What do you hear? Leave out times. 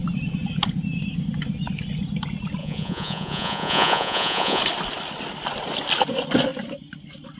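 Water trickling and sloshing.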